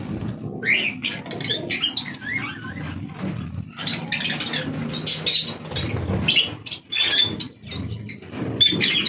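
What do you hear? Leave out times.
Pineapple green-cheeked conures chirping.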